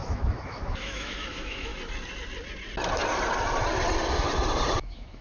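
Radio-controlled 1:10 crawlers driving over rough ground, with the whir of their electric motors and drivetrains mixed with outdoor noise. The sound changes abruptly about every two seconds as one short clip gives way to the next.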